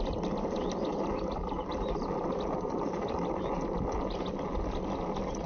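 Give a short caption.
Plastic toy car pushed by hand along rough concrete, its wheels rolling and grinding in a steady whir with faint fine clicks.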